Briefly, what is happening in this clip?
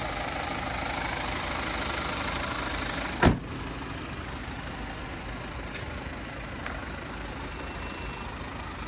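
BMW 220d's 2.0-litre four-cylinder diesel idling steadily.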